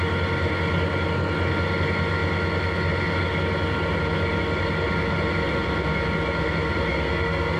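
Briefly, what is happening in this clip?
Harrison lathe running steadily, its gearing giving a constant hum and a whine of several steady tones, while a carbide-insert tool turns a relief groove on a pin ahead of threading.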